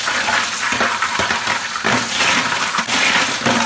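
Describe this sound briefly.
Running tap water splashing into a stainless steel sink while live snails are rubbed together by hand, their shells clicking and scraping against one another and the steel in quick irregular clacks.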